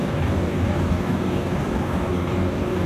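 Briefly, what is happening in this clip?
Kubota combine harvester's diesel engine and machinery running steadily at working speed, a continuous loud drone with layered mechanical whine.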